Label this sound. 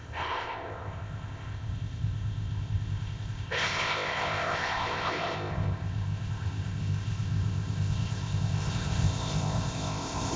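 freight train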